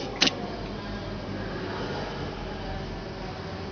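Steady low background noise on an open video-call line, with one short sharp click about half a second in.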